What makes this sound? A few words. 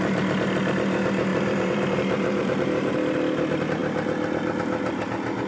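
motorcycle engine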